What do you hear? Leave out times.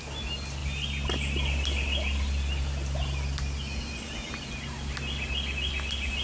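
Strutting wild turkey gobbler drumming.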